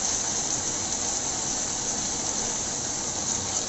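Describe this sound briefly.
Capsicum, onion and tomato cooking gently in a kadai, a faint, steady sizzling hiss.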